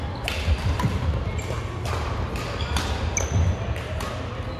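Badminton rally in a large hall: sharp racket strikes on a shuttlecock come every half second to a second, with a few short shoe squeaks on the court mat, over a steady low rumble.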